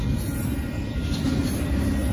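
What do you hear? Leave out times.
Double-stack intermodal freight cars rolling past at a grade crossing: a loud, steady rumble of steel wheels on rail.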